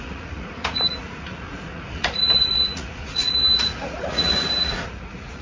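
Instant Pot control panel beeping: a click and a short beep about a second in, then three longer beeps of the same high pitch about a second apart, as the high-pressure cook program starts.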